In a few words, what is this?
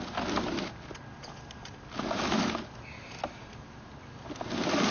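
sewer camera cable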